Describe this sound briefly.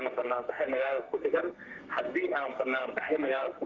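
Speech only: a man talking steadily in Somali, with brief pauses between phrases.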